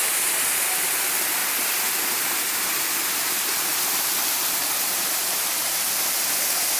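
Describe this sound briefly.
Water from a small waterfall cascading over rocks into a pool, a steady, even rush.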